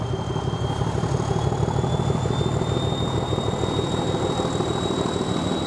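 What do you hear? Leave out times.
Two English Electric diesel-electric locomotives, NZR classes Di and Dg, hauling a passenger train. Their engines grow steadily louder as they approach.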